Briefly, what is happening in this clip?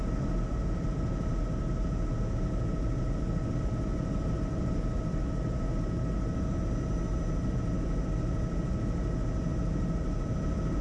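Helicopter in flight: a steady, unbroken drone of rotor and engine with a constant whine on top.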